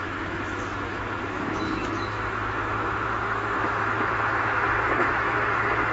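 Tango Explorer diesel train approaching in the distance: a low, steady running rumble that slowly grows louder, with faint bird chirps over it.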